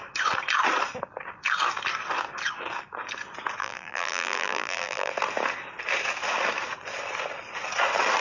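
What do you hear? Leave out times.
Refrozen block ice coated in matcha powder being bitten and chewed: a steady run of crunching and crackling, with some louder bites.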